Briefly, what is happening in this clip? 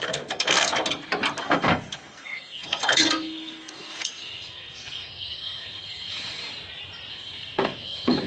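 Irregular clicks, knocks and rattles of hand tools and plastic and metal parts being handled and fastened while an airbox and its ducting are fitted in an engine bay, with birds chirping faintly in the background.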